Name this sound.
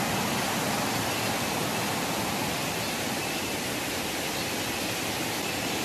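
water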